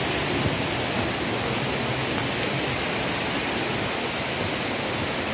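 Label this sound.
stream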